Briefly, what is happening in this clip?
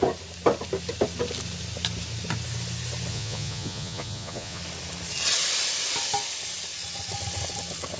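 Sliced onions frying in hot oil with a steady sizzle, for an onion tarka.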